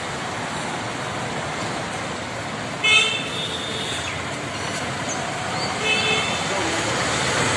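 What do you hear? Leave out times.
Steady road-traffic noise with two short vehicle horn toots.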